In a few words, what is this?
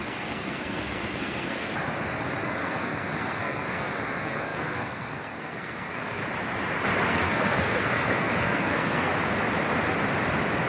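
river rapids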